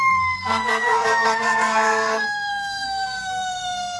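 Fire truck siren peaking and then slowly winding down in pitch. Partway through, a blast of about two seconds from the truck's air horn sounds over it.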